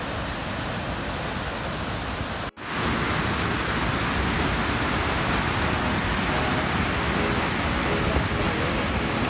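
Steady rush of water from a river waterfall and whitewater pouring over rocks. About two and a half seconds in it cuts out for an instant and comes back louder and brighter.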